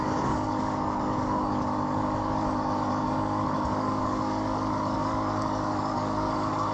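Two-stroke dirt bike engine running at steady revs.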